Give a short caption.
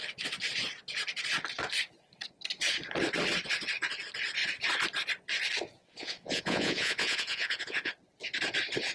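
Pencil writing words on an art journal page.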